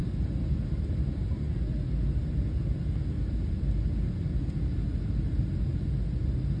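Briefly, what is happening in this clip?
Steady low rumble of a Boeing 737's engines and the air rushing past the fuselage, heard inside the passenger cabin during the descent.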